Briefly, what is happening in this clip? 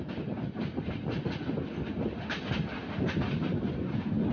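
Kopotakkho Express passenger coach running along the track, heard from an open coach window.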